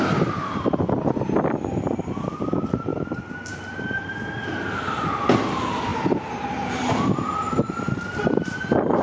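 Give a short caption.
Fire apparatus siren sounding a slow wail: a tone that climbs, holds.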